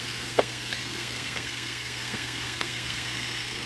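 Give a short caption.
Dry long-grain rice pouring from its bag into a plastic rice bin.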